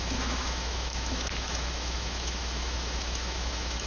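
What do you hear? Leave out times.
A few faint clicks of a computer mouse and keyboard.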